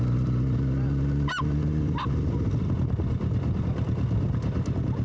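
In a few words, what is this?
motorcycle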